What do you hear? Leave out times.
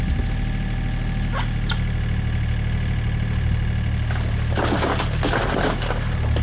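Mini excavator's diesel engine running steadily while the machine digs.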